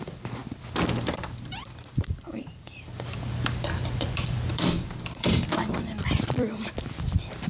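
Handling noise from a handheld phone being carried around: scattered sharp knocks and rubbing against the microphone.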